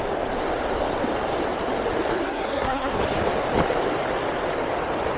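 Shallow, low-water river running over cobbles and stones: a steady, faint rush of flowing water.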